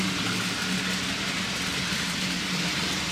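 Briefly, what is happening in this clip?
N gauge model trains running on the layout: a steady hiss and rumble of wheels on the track, with a steady hum underneath and faint ticks.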